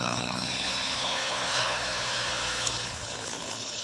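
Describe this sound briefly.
Raptor E 700 electric RC helicopter in flight: the whine of its brushless motor, drivetrain and main rotor blades, rising and falling in pitch and loudness several times as it swoops back and forth.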